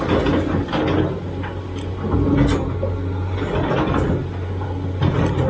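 Sumitomo SH490 excavator at work: its diesel engine runs with a steady hum, while scattered knocks and scraping come from the bucket digging into earth and stones.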